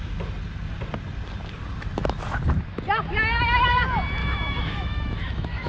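Wind buffeting a helmet-mounted camera's microphone, with a few sharp knocks. About three seconds in, a player gives a long, drawn-out shouted call that rises and then holds.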